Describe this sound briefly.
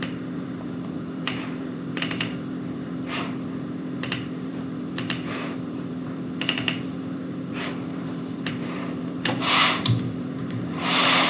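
Computer keyboard and mouse clicking sparsely and irregularly, a dozen or so single clicks and short clusters, over a steady low electrical hum.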